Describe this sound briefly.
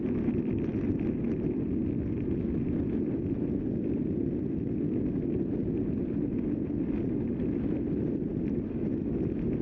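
Wind rushing over the microphone of a camera mounted on a road bike ridden at speed, a steady low rumble.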